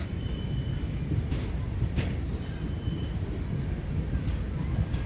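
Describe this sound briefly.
Passenger coaches of an express mail train rolling past on the track: a steady low rumble of wheels on rails with irregular clicks over the rail joints and a few brief high-pitched squeaks from the wheels.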